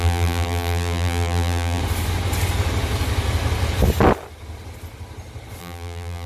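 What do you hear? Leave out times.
Diesel train running close by: a steady low engine rumble with a faint constant whine on top.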